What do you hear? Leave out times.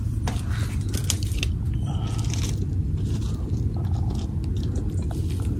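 People eating, with chewing and crunching and scattered light clicks over a low steady rumble.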